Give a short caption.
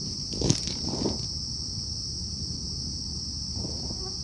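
Night insects trilling in a steady high-pitched drone over a low rumble.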